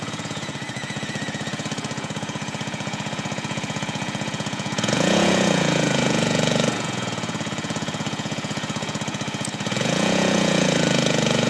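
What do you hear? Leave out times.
Quad bike (ATV) engine idling.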